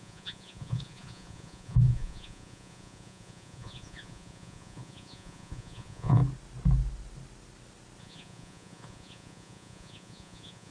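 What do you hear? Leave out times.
Small birds chirping on and off with short, high calls.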